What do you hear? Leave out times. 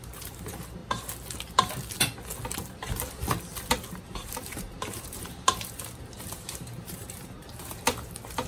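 Black plastic potato masher working mashed potatoes with milk and butter in a metal pot.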